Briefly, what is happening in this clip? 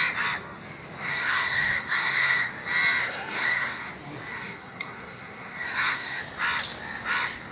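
Many birds calling over and over, short calls following one another in quick succession.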